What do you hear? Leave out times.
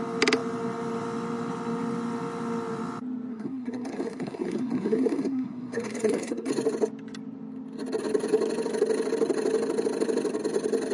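A small round file rasping back and forth on the steel of a knife blade clamped in a vise, filing out the curved finger notch. The scraping is steady, with several brief breaks.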